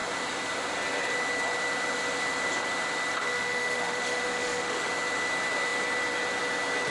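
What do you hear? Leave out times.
Steady drone of a fishing boat's machinery with a constant high whine running through it, over sea water washing along the hull.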